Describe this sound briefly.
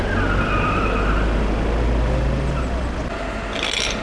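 A vehicle engine running with a low, steady rumble.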